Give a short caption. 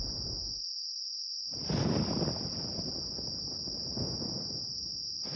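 A steady high-pitched insect-like trill over deep rumbling noise.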